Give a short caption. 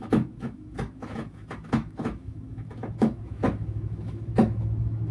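A cat pawing at a closed door.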